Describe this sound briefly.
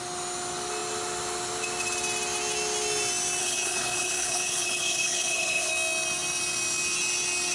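Porter-Cable plunge router running with a 1/4-inch carbide straight bit, guided by a bushing around a template to cut a round hole through plywood a little at a time. It makes a steady whine.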